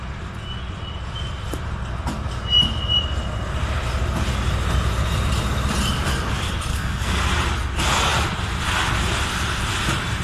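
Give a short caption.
A container freight train pulling out at slow speed.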